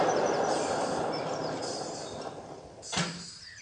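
7¼-inch gauge live-steam locomotive, a model of an SNCB Type 5, running along the track with a steady rushing noise that fades as it moves away. One sharp knock about three seconds in.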